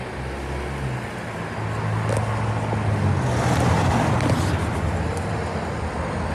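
A Mercedes-Benz Vito van driving past close by, its engine and tyre noise swelling to a peak about three and a half seconds in, over the steady low hum of the bin lorry's diesel engine running. A sharp click sounds just after the peak.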